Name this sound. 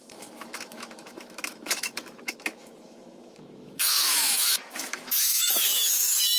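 power drill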